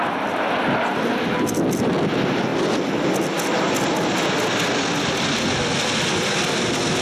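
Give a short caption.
Jet noise from a formation of four Chengdu J-10 fighters flying over.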